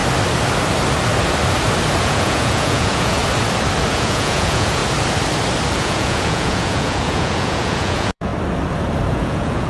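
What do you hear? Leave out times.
Steady roar of water pouring over Niagara's Horseshoe Falls, a dense rushing noise with a heavy low rumble.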